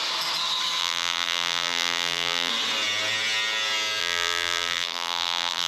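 Electric reciprocating saw cutting through the steel wall of a shipping container, its motor pitch wavering under load, with a brief dip about five seconds in. The blade is running along a welded seam that is damaging its teeth.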